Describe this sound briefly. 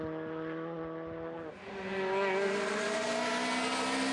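Rally car engine at hard throttle, rising and falling in three loud swells as it accelerates out of corners and shifts gear.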